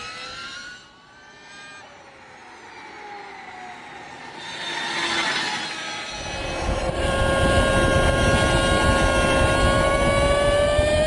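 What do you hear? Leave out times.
Energica Ego 45 electric sport bike passing through a corner, its electric motor giving a rising whine that fades away.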